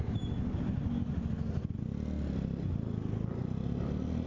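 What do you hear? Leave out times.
Motorcycle engine running under way in traffic, heard from a helmet-mounted camera with wind rushing over the microphone; the engine note rises and falls with the throttle.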